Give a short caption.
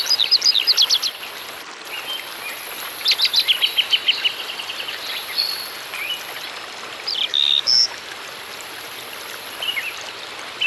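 Woodland birdsong over a steady background hiss: several birds chirping.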